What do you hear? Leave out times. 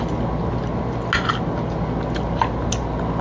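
A person eating beef soup: quiet chewing with scattered sharp clicks and clinks.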